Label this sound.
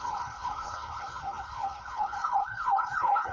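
siren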